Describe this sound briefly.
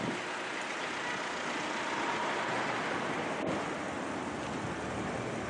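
A car idling and street traffic as a steady hum, with a few short knocks.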